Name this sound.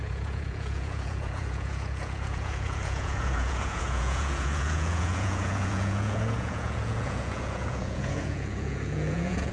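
truck engine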